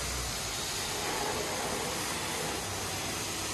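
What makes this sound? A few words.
pressure washer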